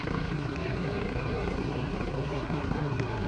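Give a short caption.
ATV engine running steadily while under way.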